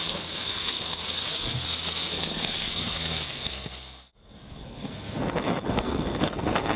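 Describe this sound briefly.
Outboard-powered aluminium boat running at speed over choppy water: a steady motor hum under rushing water and heavy wind on the microphone.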